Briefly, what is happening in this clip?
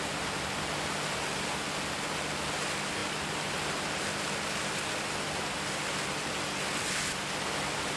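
Steady wind rushing over the camera's microphone in flight, with a constant low hum underneath.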